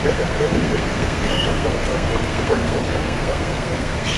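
Baby guinea pigs munching leafy greens, a run of small soft chewing sounds several a second, with a brief high squeak near the end.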